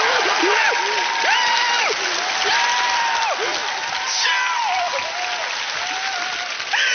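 Studio audience applauding and cheering a stunt that has just succeeded, with excited shouting over the clapping. The applause dies down gradually.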